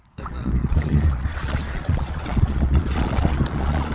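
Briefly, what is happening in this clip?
Wind buffeting the microphone.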